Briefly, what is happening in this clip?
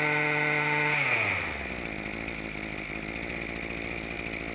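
Hitachi (Hikoki) 24cc two-stroke brush cutter engine idling.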